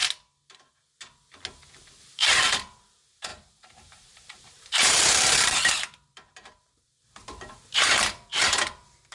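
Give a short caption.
Electric impact wrench hammering loose the 21 mm front caliper bracket bolts in five short bursts.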